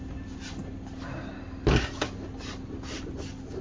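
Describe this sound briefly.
Plastic snap-fit clips of a laptop's bottom cover being pressed into place around its edge: a handful of sharp plastic clicks.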